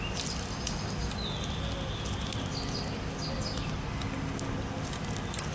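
Small birds chirping with short, high calls and brief whistled notes, mixed with sharp scattered taps of white-winged doves pecking seed off a wooden platform feeder, over a steady low background noise.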